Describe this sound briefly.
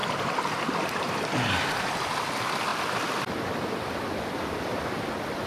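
Small mountain stream rushing and burbling over rocks: a steady wash of running water.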